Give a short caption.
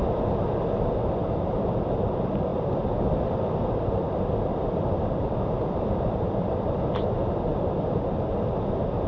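Waterfall: water falling in a steady, unbroken rush, heavy in the low end.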